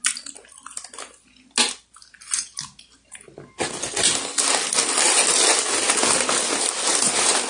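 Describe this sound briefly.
Close-miked chewing of fries, with crunching and small wet mouth sounds in scattered bursts.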